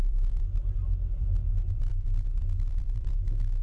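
Classic Mini's A-series four-cylinder engine running at low revs as the car rolls slowly, a steady low rumble.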